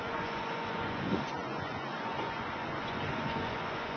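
Steady city street background noise: the even hum of traffic, with no distinct events.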